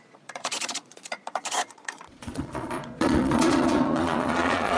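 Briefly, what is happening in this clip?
Several clicks and knocks.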